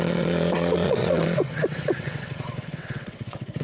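Dirt bike engine running at a steady, raised rev, then dropping back to a quieter, evenly pulsing idle in the second half.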